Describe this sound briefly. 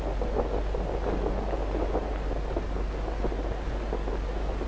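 A train running on the rails: a steady noise with scattered faint clicks, over a constant low hum from an old film soundtrack.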